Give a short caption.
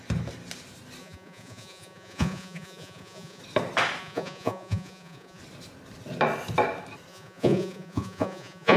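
Wooden rolling pin rolling out a sheet of noodle dough on a floured countertop, knocking and rubbing against the counter with each back-and-forth stroke.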